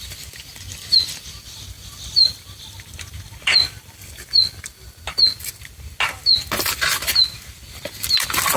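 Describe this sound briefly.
Vervet monkeys handling and eating fruit pieces.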